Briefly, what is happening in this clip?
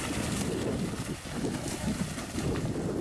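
A ridden horse cantering through a shallow water jump, its hooves splashing through the water in a run of repeated splashes.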